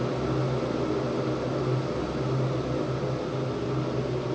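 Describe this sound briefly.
Electric hot-water machine heating water: a steady hum with an even hiss.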